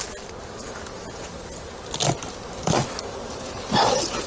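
Honeybees buzzing around an opened wild colony, broken by four short knocks and scrapes as the wooden structure holding the nest is handled and tipped over; the loudest comes about three seconds in.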